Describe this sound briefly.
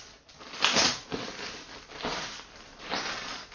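Clear plastic packaging bag crinkling and rustling in the hands in about five separate short bursts, as a padded tool bag is worked out of it.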